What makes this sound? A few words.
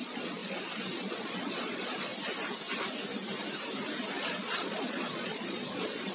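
spray nozzle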